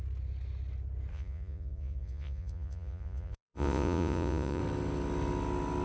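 A vehicle engine idles with a steady low rumble. After a sudden cut about three and a half seconds in, a louder steady drone made of many even tones starts: an air compressor running to air the tires back up after off-roading.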